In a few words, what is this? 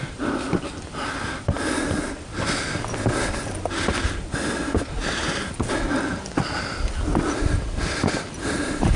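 footsteps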